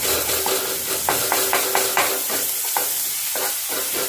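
Chopped onions and ginger-garlic paste sizzling in hot oil in a nonstick frying pan while a wooden spatula stirs them. Over the steady sizzle, the spatula's strokes against the pan give irregular sharp taps and scrapes, a few each second.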